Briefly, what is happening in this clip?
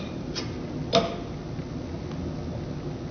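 A few light metallic clicks and taps as brass pipe fittings and a wrench are handled while a pipe tee is tightened.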